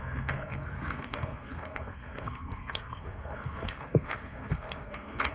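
Plastic 3x3 speed cube being turned by hand, its layers clicking as they snap round. The clicks come quickly and irregularly, several a second, with the loudest a little before the end.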